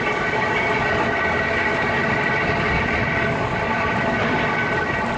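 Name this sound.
machine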